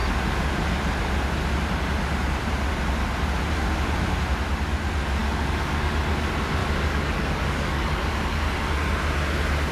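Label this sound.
train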